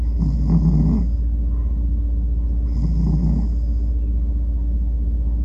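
A sleeping tabby cat snoring: two snores about two and a half seconds apart, a third beginning at the very end, over a steady low hum.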